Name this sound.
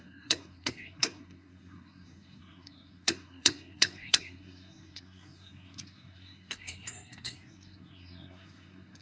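hammer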